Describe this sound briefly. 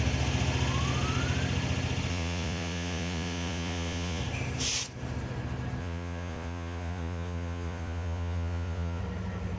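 Diesel train passing close by.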